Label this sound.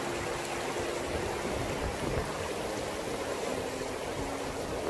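waterfall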